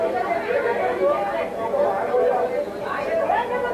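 Several voices talking over one another, from the soundtrack of a film of a village crowd played back over loudspeakers.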